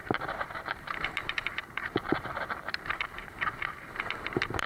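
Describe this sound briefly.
Skis scraping and chattering across a hard, icy piste, with many sharp clicks from the edges: blunt skis skidding on ice. The scraping comes in two long stretches with a quieter glide in between.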